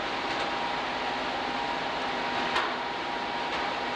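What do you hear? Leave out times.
Steady machinery noise of a fishing trawler's processing deck.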